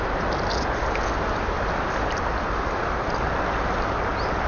river Drava, Dvorjane - tiny stalk of poplar tree on paper
tiny stem, moved by water flow and wind, touching unfolded book, spoken words